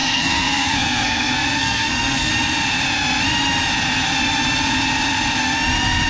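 Motors and propellers of a GEPRC Cinelog 35 ducted FPV cinewhoop whining at a fairly even throttle, several pitches sounding together with only slight wavering.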